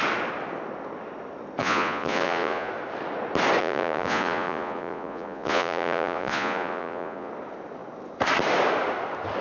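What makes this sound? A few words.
roman candle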